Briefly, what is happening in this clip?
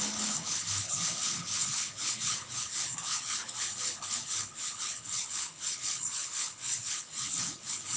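Scissors snipping through cloth glued onto stiff buckram, trimming off the excess edge in a run of short, even snips.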